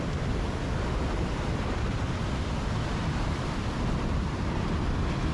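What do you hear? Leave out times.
Rough sea surf breaking hard, a continuous noisy wash of waves, with wind blowing on the microphone.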